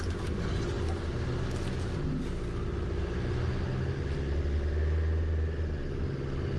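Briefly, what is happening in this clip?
A four-wheel drive's engine running steadily at low speed as the vehicle drives a dirt track and wades through a river crossing.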